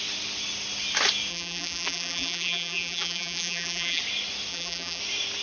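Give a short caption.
Woodland ambience of many short bird chirps and calls scattered throughout, over a steady high-pitched drone and a low steady hum.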